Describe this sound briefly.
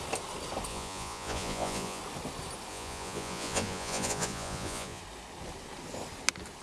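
A Jeep driving slowly through a shallow, rocky creek: its tyres churn and splash through the water, with scattered sharp knocks.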